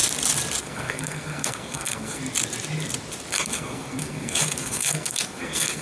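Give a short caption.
Small spring-loaded snips cutting paper-backed fabric: faint, irregular snips, often in quick clusters, with rustling of the fabric and backing paper as it is handled.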